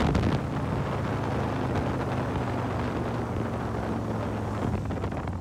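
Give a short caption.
Motorcycle engine running steadily while riding, with heavy wind noise on the microphone.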